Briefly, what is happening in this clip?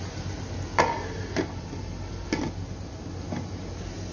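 Glass lid being set on a nonstick pan of frying beef, onions and tomatoes: four sharp clinks, the first the loudest and briefly ringing, over a faint steady sizzle.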